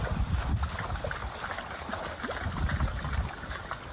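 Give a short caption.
Friesian steers' hooves squelching and splashing as the herd walks through wet mud and puddles, an uneven patter of many small splashes.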